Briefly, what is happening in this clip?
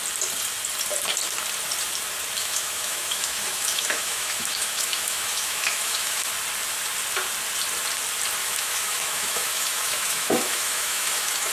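Fresh, still-moist cassava slices deep-frying in hot oil: a steady sizzle with many small crackles and pops. A few louder knocks stand out.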